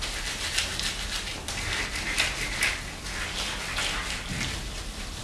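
Gloved hands rubbed together for a hand-hygiene rub: a quick series of soft rubbing strokes, two or three a second.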